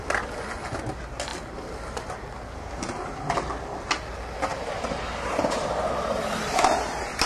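Skateboard rolling around a concrete bowl, a steady wheel rumble broken by sharp clacks of the board every second or so, the loudest bang near the end.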